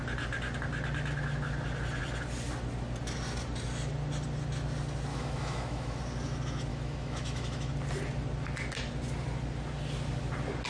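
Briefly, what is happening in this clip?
Felt-tip marker stroking and scratching on paper over a steady low hum.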